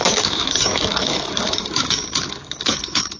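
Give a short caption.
Two Beyblade Burst spinning tops battling in a plastic stadium: a rapid clatter of clicks and knocks as they clash with each other and hit the stadium wall.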